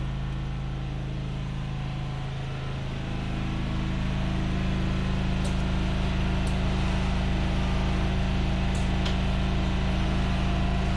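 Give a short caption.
Mitsubishi RV-2AJ robot arm and its Festo assembly station running a program.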